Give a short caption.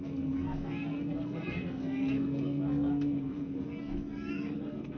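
Interior of a 2012 Alexander Dennis Enviro400 double-decker bus under way: a steady engine and driveline drone that shifts slightly in pitch a few times. Passengers' voices, including a high-pitched one, sound over it.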